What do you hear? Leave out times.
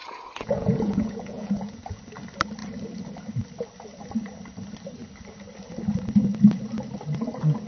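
Sea water heard underwater.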